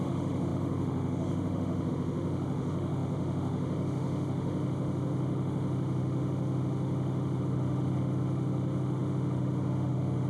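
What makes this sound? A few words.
car exhaust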